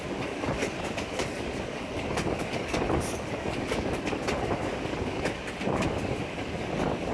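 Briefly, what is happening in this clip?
Heritage railway passenger carriage running along the line, its wheels clattering steadily over the rail joints with the rush of the moving train, heard from an open carriage window.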